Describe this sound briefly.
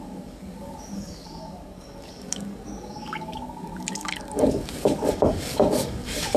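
Spices being ground by hand on a wet flat grinding stone with a stone roller.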